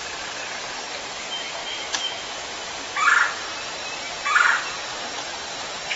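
Wild turkey gobbling twice, two short gobbles a little over a second apart, over near silence.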